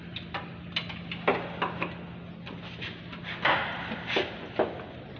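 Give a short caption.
Several short clicks and knocks from handling a dipstick and parts in an engine bay.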